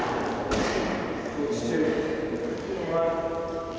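Medicine ball thudding against a gym wall and being caught during wall-ball shots, a few sharp thuds with the first the loudest. A voice sounds briefly near the end.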